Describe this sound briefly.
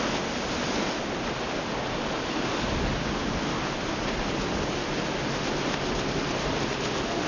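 Waves and boat wake splashing, with wind buffeting the microphone and the outboard motors of passing boats running faintly underneath.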